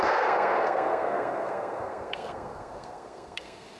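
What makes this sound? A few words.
gunshot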